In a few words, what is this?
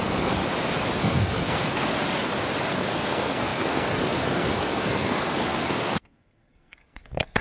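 rapids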